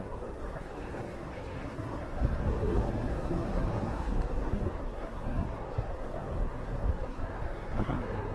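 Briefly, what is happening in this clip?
Motor scooter being ridden in traffic: steady engine and road noise.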